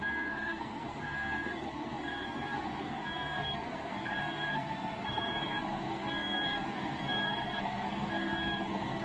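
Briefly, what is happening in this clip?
HAMM HC 119 D padfoot soil compactor running with a steady diesel drone as it drives over the dirt road bed.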